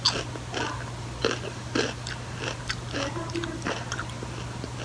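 A mouthful of raw hot pepper being chewed, with faint crisp crunches about twice a second.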